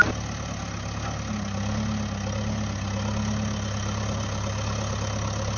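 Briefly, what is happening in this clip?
Steady diesel engine idling drone of a backhoe loader, a machine sound laid over a toy-vehicle video.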